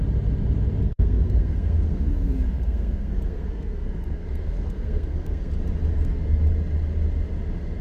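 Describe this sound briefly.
Car driving, heard from inside the moving vehicle: a steady low road-and-engine rumble.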